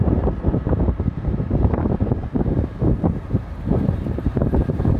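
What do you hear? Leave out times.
Wind buffeting the microphone in irregular gusts while riding in a moving open-sided auto-rickshaw, with the vehicle's running noise underneath.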